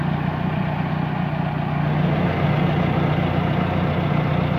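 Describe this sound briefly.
Farm tractor engine running steadily, a constant low drone.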